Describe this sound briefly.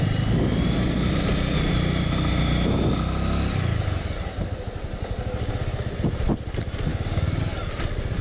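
Motorcycle engine running on a rough dirt track, its revs rising and falling at times.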